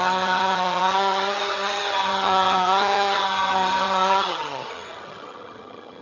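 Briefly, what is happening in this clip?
Two-stroke chainsaw cutting into a thick overhead tree limb: five bursts of full throttle, each climbing quickly, holding high and dropping back to idle between cuts.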